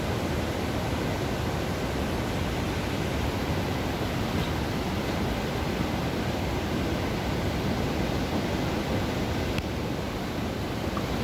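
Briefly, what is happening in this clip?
Rushing river water running over shallow rapids: a steady, unbroken rush.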